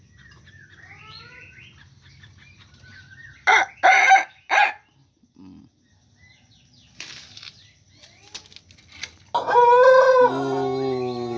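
Pelung rooster crowing: a long, deep crow begins about nine and a half seconds in, steps down in pitch and is held on past the end. Before it come faint chirping and, about three and a half seconds in, three loud short bursts.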